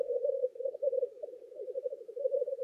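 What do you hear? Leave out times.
Male black grouse bubbling on a lek: a continuous chorus of low rolling coos from several birds.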